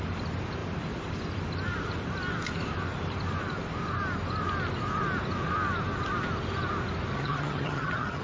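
Birds calling in quick, repeated short chirps from about one and a half seconds in, over a steady low outdoor rumble.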